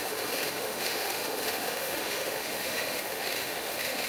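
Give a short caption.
Cincinnati mechanical squaring shear running idle, a steady mechanical run with no cutting stroke.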